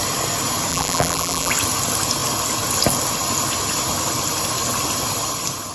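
Kac kac dough frying in hot oil in a pan: a steady sizzle, with two sharp clicks about a second and about three seconds in. The sizzle fades out at the very end.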